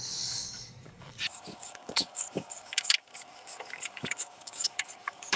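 A hand screwdriver working screws out of a washing machine's sheet-metal front panel: a short rustle, then an irregular run of small sharp metallic clicks and ticks.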